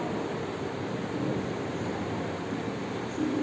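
Steady, even background hiss of the room's noise floor, with no distinct sound standing out.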